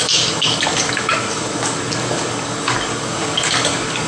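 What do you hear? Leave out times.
A few light, scattered ticks and taps as a small bottle of rice vinegar is shaken and drizzled over a salad bowl.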